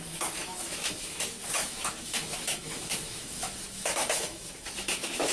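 Whiteboard eraser rubbed across the board in short back-and-forth strokes: a faint run of quick scrubbing sounds, about two or three a second, bunching up a little after four seconds in and again near the end.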